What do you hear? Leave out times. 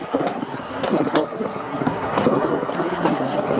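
Narrow-gauge railroad passenger car rolling over the track, with irregular clicks and clanks from the wheels and rail joints over a steady rumble.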